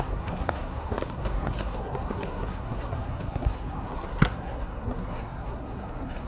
Poznan, Sobieskiego housing estate - late evening horse game
a bunch of teenagers playing horse at the nearby basketball court. talking about the score and cursing heavily. the sound of basketball bouncing off the tarmac reverberates off the huge apartment buildings and around the estate.